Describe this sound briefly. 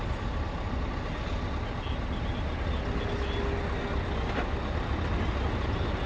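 Scania R tractor unit's diesel engine idling steadily with a low rumble.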